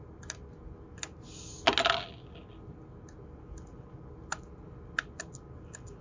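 Scattered small clicks and ticks of metal tweezers picking at glue over the battery-wire solder joints inside an opened iPhone, with one louder scraping rustle about one and a half seconds in.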